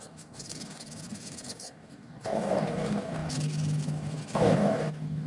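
Hand rubbing a concrete sculpture's cap. A fast rasping scrape comes about half a second in, then louder rubbing from about two and a half seconds in, swelling three times.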